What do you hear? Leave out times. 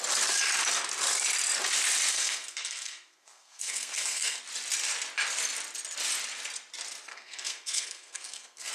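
Small plastic and metal parts of a dismantled model car clattering together on a tabletop.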